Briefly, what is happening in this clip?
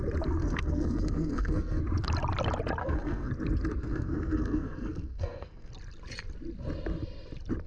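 Underwater water noise picked up by a camera in an underwater housing: gurgling and sloshing with many irregular small knocks and clicks, changing abruptly a couple of times.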